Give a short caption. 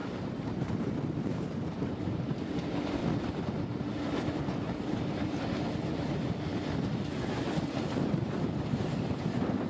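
Steam-hauled train heard from an open coach window: a steady rumble and rapid clatter of the coach wheels on the track, with the locomotive working at the head of the train.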